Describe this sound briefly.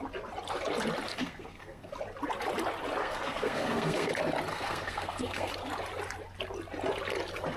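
Small sea waves lapping and splashing irregularly against shoreline rocks.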